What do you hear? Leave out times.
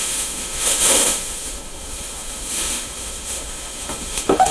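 Bubble wrap crinkling and rustling as aluminum pots and pans are unwrapped.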